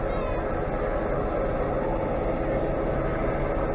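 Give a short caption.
Steady low drone of the lake freighter Indiana Harbor's diesel engines, four 20-cylinder General Motors diesels, as the ship passes close by under way.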